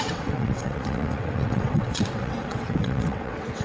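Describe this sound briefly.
Small metal parts being handled and fitted.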